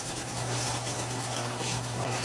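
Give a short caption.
Wax crayon scribbling back and forth on paper.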